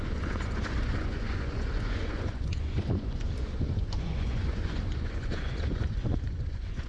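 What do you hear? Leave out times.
Wind buffeting a helmet camera's microphone on a fast downhill mountain-bike descent, a loud steady rumble. Tyres roll over a dirt and gravel trail underneath, and the bike rattles and knocks over bumps all the way through.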